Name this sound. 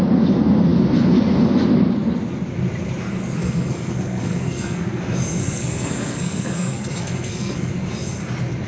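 train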